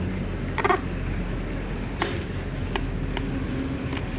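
Infant macaque giving a short, high squeak about a second in, followed by a few faint clicks as it eats from a fingertip.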